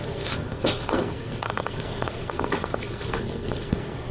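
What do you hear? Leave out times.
Pages of a paper colouring book being turned and smoothed flat by hand: soft paper swishes and rustles with scattered light taps and clicks.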